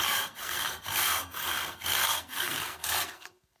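Rip-tooth handsaw cutting along the length of a board in steady back-and-forth strokes, about two a second. The sawing stops a little past three seconds in.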